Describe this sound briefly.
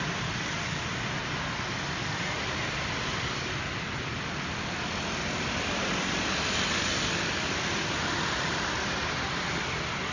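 Dense motorbike-scooter and car traffic passing, with a steady hum of small engines and tyres.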